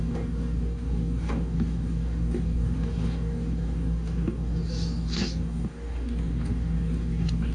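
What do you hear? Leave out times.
Steady low electrical-sounding hum, with scattered small clicks and knocks as hands push wire connectors onto a vending machine control board.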